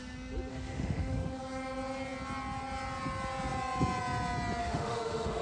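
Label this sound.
model airplane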